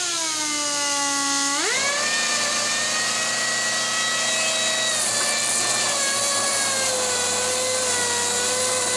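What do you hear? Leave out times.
3M Elite Series 28506 5-inch pneumatic random orbital sander running on air, a high whine with a hiss.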